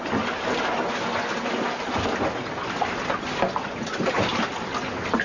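Water sloshing and trickling inside the hull around the canting keel's hydraulic mechanism, with scattered small knocks and clatters throughout.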